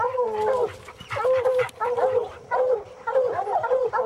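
Several hunting hounds baying, a string of drawn-out, overlapping calls that bend in pitch.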